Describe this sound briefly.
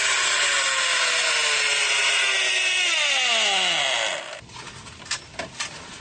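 Half-inch hammer drill with an 18-inch masonry bit boring into soil, its motor pitch dipping and rising as the bit loads up in the dirt.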